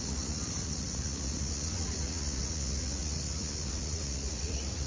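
Outdoor street ambience: wind buffeting the microphone as a low, uneven rumble, under a steady high hiss.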